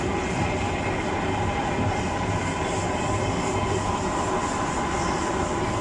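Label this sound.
ambience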